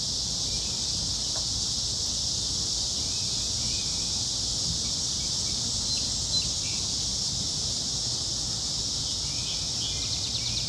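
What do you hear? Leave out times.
Steady, high-pitched chorus of night insects.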